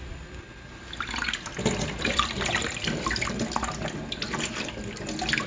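Water pouring and splashing into a basin in a stainless-steel kitchen sink as rinse water is tipped off a plate. It starts about half a second in and stops just before the end.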